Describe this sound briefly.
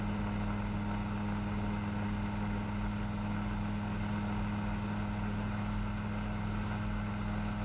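Light aircraft's piston engine and propeller running steadily in flight, heard from inside the closed cockpit as a constant low hum that holds one pitch throughout.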